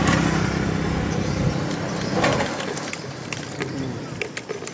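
Traffic rumble from a passing vehicle fades out over the first couple of seconds. It is followed by scattered sharp clicks and crinkles from steel pliers and hands working a hook out of a small river catfish over a plastic bucket.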